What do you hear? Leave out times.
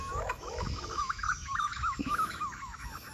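Wild birds calling in the trees.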